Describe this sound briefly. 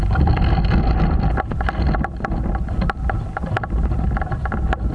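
Wind buffeting the mast-mounted camera's microphone on a small RC sailing yacht, with water splashing and rushing along the hull as it sails.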